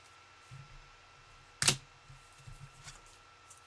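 Objects being handled on a tabletop: a few soft low bumps and one sharp click about two seconds in.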